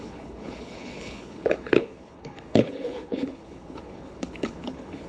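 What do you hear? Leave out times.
Plastic poultry waterer being handled: a series of sharp hollow knocks and clatters as its red plastic base is gripped and lifted.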